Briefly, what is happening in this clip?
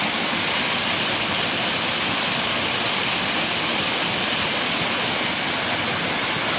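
Mountain stream tumbling down small cascades over rocks: a steady rush of falling water.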